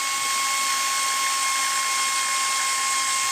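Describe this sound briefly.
Matco 3/8-inch air ratchet running flat out with a steady, loud high whine as it spins out a freed control arm bolt.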